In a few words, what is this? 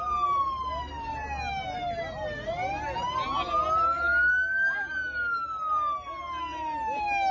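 siren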